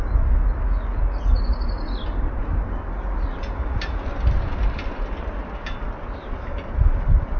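Outdoor city ambience: a steady low rumble that swells louder near the end, with a bird's short warbling call about one and a half seconds in and a few faint clicks.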